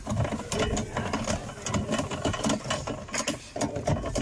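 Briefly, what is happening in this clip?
Hand screwdriver turning T25 Torx screws back into the metal car-stereo mounting cage of a Fiat dashboard, with many quick irregular clicks and small metal knocks.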